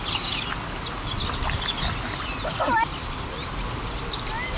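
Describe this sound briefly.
Outdoor riverside ambience of small birds chirping and trilling on and off, with a few low thuds or gusts in between.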